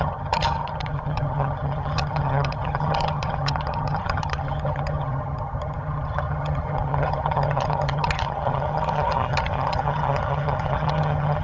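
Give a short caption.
ATV engine running steadily while riding, with stones and gravel clicking and rattling under the tyres throughout.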